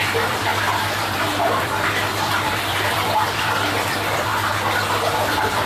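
Aquarium water circulating: a steady splashing, trickling wash of water from the tank's filter and pipework, with a steady low hum from the pump underneath.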